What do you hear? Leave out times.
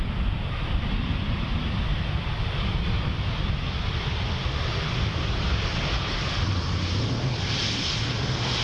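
Airbus A320-family airliner's jet engines.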